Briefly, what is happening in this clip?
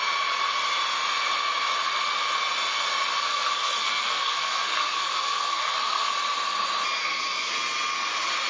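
B-52 bomber's jet engines running with a steady high whine over a rushing hiss.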